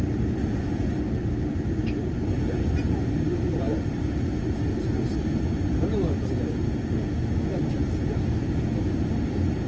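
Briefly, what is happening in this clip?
Yongin EverLine light-metro train running on steel rails: a steady low rumble of wheels on track.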